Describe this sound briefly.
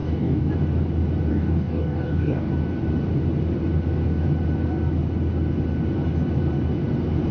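Jet airliner in flight heard from inside the passenger cabin: a steady, even roar of engine and airflow, heaviest in the low rumble, with a faint steady whine on top.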